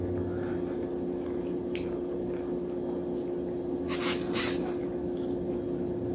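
Fork working into a plate of cheese fries: faint soft squishing and small clicks, with two short scraping noises about four seconds in as a forkful is lifted. A steady low hum runs underneath.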